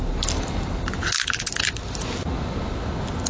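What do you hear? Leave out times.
Close-miked biting and chewing of wrapped candy.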